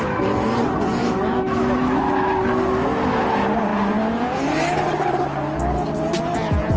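Drift car engine revving up and down, with tyres squealing and skidding as the car slides.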